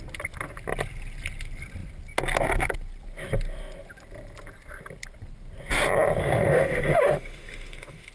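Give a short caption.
Underwater water noise.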